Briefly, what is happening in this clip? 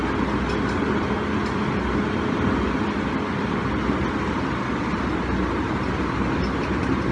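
Steady rushing background noise with a faint low hum, unchanging throughout.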